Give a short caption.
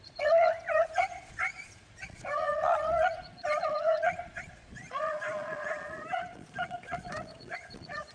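Beagles giving tongue as they work a rabbit's scent line.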